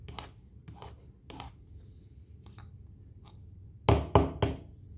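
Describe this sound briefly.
Knife cutting fruit on a cutting board: scattered single cuts and knocks.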